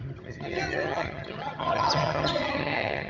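Basketball being dribbled on a hardwood gym floor, the bounces echoing in the large hall, with players' voices calling across the court.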